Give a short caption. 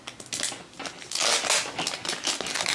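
Plastic wrapper being torn and peeled off a toy blind-capsule ball. Scattered crackles come first.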